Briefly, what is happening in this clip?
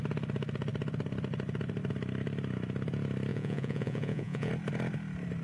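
Trials motorcycle engine running at low revs, its pitch rising and falling with small throttle changes as the bike is ridden slowly over rocks and up a dirt bank.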